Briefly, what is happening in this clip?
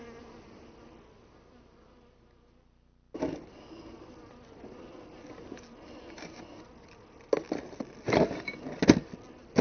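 Honeybees buzzing around an open hive.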